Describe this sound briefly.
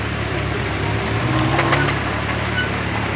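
Engine of a first-generation Suzuki Vitara 4x4 running steadily under load as it crawls through a muddy off-road course.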